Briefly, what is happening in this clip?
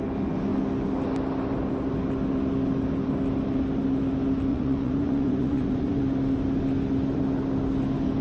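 Jet ski engine running at a steady speed while cruising, a constant hum with a few steady tones over a rushing haze.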